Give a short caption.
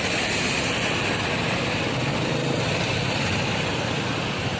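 Mixed road traffic passing close by: buses, trucks, cars and motorcycles with steady engine and tyre noise, and a vehicle horn sounding.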